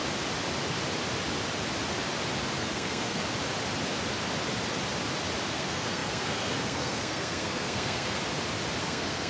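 Steady, even hiss like recording static, with no other sound coming through.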